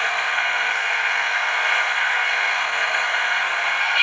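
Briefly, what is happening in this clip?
Sound-decoder recording of an X2800 diesel railcar's engine idling, played through the model's small speaker as a steady rushing drone.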